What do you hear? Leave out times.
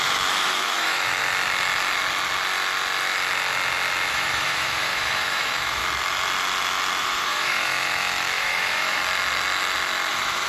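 Hercules 20V brushless cordless reciprocating saw with a 12-inch carbide-tipped pruning blade, cutting through tree limbs. It stops and starts in four short runs.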